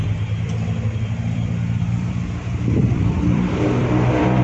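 A motor vehicle's engine running with a steady low hum that grows louder over the last second or two, as the vehicle speeds up or comes closer.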